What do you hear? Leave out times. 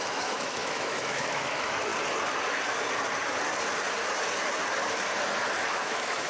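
Model train's metal wagons and wheels running steadily along metal three-rail track, heard close up from the last car.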